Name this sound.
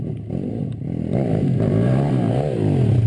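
motorcycle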